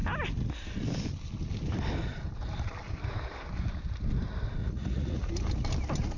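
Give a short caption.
Mountain bike riding down a rocky, gravelly trail: tyres rolling and crunching over loose stones while the bike rattles over bumps, with a steady rush of wind on the camera microphone.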